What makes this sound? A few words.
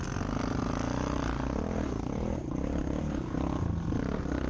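ATV engine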